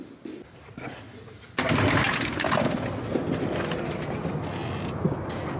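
A brief, loud rattling clatter about two seconds in, followed by steady background noise.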